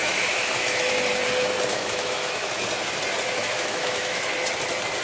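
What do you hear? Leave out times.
Model railway train running on the layout.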